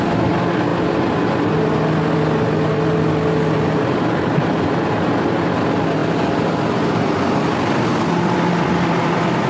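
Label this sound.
excavator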